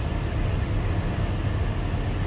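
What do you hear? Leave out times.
Wind buffeting a phone's microphone outdoors.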